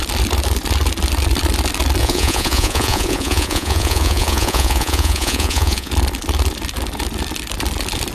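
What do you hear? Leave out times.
Mountain bike riding a rough dirt trail, heard from a handlebar-mounted phone: heavy wind buffeting on the microphone, with the clattering rattle of the bike and its mount over bumps.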